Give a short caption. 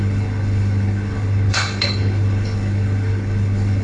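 Metal spoon clinking against a glass mixing bowl while scooping a runny egg mixture.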